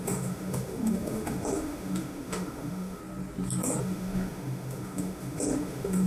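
Typing on a computer keyboard: irregular key clicks, some keystrokes louder than others.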